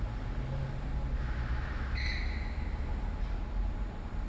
Brussels, Rue Dejoncker, electric buzz in the background.